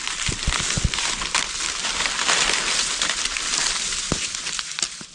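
Dry fallen leaves and grass crackling and rustling as gloved hands and a knife dig a mushroom out of the leaf litter, with many small sharp snaps and ticks.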